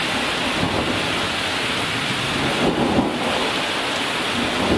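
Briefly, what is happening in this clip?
Steady rain falling in a thunderstorm, an even hiss throughout.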